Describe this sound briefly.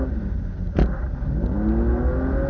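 BMW E36 328i's straight-six revving hard in three pulls.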